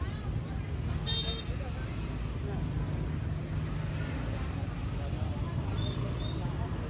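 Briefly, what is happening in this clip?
Busy street-market ambience: motor scooters running and passing close by over a steady low rumble.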